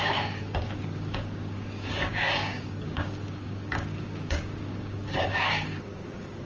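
Chef's knife cutting raw chicken thighs on a wooden cutting board: several sharp knocks of the blade on the board and three longer scraping draws of the knife through the meat. A low steady hum runs underneath.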